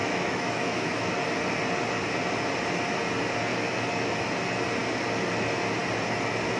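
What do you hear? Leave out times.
Steady drone of plastic-film extrusion machinery running, with a few constant humming tones over an even hiss and no change throughout.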